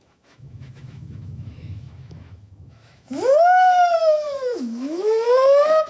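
A child's voice stretching out one long, wavering 'It's—', its pitch falling, dipping and climbing again, starting about three seconds in and running for almost three seconds. Before it comes a faint low rumble.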